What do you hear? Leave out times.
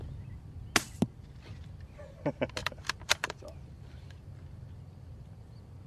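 Suppressed .22 long rifle with a Tactical Solutions Axiom suppressor firing CCI standard-velocity rounds.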